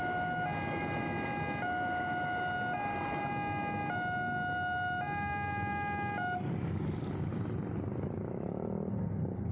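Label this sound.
level-crossing alarm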